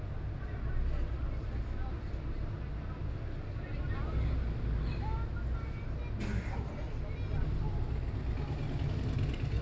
Brussels, Rue de la Vierge Noire, Parking 58, Occupy Brussels.
A soundwalk in the demonstration, then up on the roof of the parking 58, air conditionning system and back in the street.